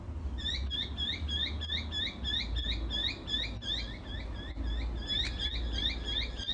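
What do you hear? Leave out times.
A small bird calling.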